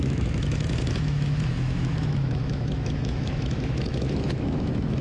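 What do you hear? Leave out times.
Motorcycle engine running steadily under way.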